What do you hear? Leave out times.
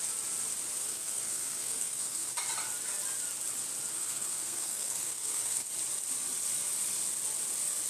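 Boiled beef tripe frying in spiced oil in a pan, a steady high sizzle, with a wooden spatula stirring and now and then clicking against the pan.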